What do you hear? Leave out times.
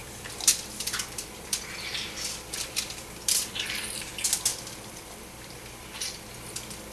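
Lemon half squeezed by hand over a fish on aluminium foil.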